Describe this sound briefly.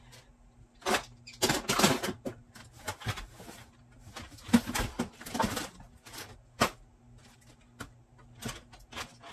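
Odds and ends, plastic toys among them, being picked up and sorted by hand: irregular clattering, knocking and rustling in short bursts, with quieter stretches between.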